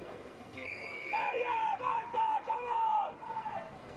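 People shouting: a run of loud, high-pitched calls starting about a second in and breaking off shortly before the end.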